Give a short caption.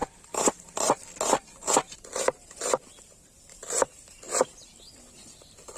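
Steel cleaver chopping red onions on a wooden board.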